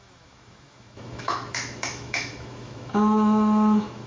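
Four quick, sharp clicks from the paint cups and stir sticks being handled, about one and a half seconds in, followed near the end by a steady held hum in a woman's voice, the loudest sound here.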